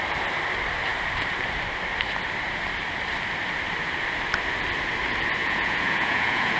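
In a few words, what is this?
stream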